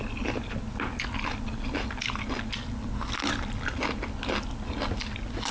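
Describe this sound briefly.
Close-up chewing and crunching of rice, chicken curry and raw vegetables eaten by hand, with many sharp mouth clicks and smacks scattered throughout, over a steady low hum.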